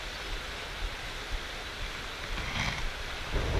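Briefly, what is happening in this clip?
Steady rush of a riffled trout stream.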